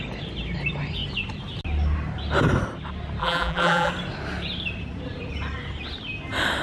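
Birds chirping intermittently in short calls, with a brief louder burst about two and a half seconds in.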